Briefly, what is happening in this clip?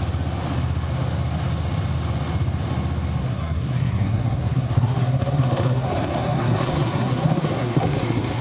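Diesel-hauled freight train passing close by.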